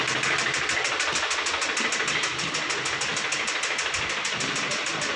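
The 2015 Kia Sportage's four-cylinder engine is idling with a fast, regular knock, the engine knock the mechanic is sure of after the sludged engine was given an oil flush. It fades slightly.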